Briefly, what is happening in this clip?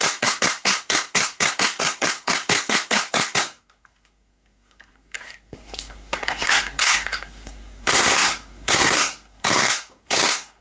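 WE SMG-8 gas-blowback airsoft submachine gun firing in strings of rapid sharp shots with short pauses between them.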